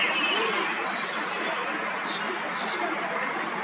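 Small birds giving a few short chirps, one right at the start and another about two and a half seconds in, over a steady outdoor background hiss.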